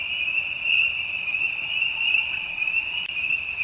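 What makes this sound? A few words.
cricket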